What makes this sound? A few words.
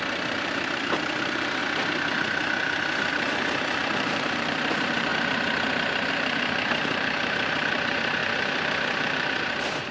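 waterfall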